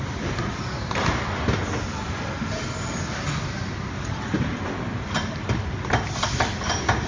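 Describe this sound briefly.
Steady low machine rumble of a workshop floor, with scattered clicks and knocks from hands and a tool working on the wiring of an electric hub-motor stator.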